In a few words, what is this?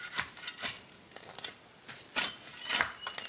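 hoe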